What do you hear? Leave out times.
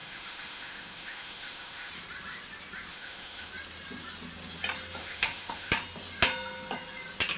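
Chopped tomatoes and green chillies sizzling steadily in oil in a stainless-steel kadhai, while a spatula stirs and taps against the steel pan. The taps come in clusters, the louder ones ringing briefly, with a stretch of only sizzling in between.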